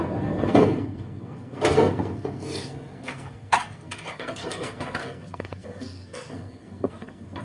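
Plastic parts of a top-load washing machine being handled and shifted: irregular scraping and knocking, loudest about a half and one and a half seconds in, with a sharp click near the middle.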